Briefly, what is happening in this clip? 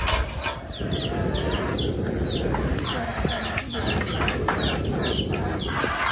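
Birds chirping.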